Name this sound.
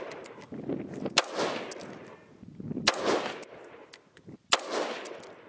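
rifle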